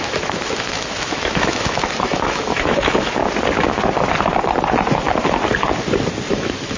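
Horses galloping, a dense clatter of hoofbeats that swells past about halfway through and then fades away.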